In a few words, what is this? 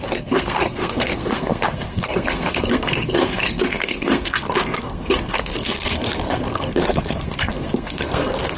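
chewing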